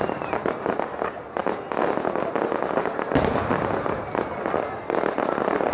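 Aerial fireworks display: shells bursting in a dense run of crackling pops and bangs, with one heavy boom about halfway through.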